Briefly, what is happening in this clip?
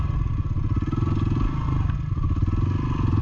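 Yamaha motorcycle engine running at low speed with an uneven note, along with clattering and scraping from the bike over rough, rocky dirt.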